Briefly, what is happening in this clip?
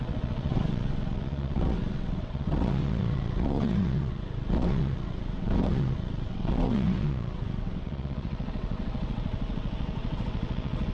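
Motorcycle engine idling at a standstill.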